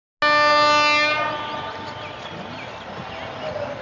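Train horn giving one short, steady blast of about a second that cuts off, followed by birds chirping over quiet outdoor background.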